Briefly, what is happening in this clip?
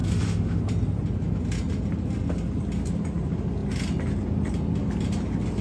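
Wire shopping cart rolling across a store floor: a steady low rumble with scattered metal clicks and rattles.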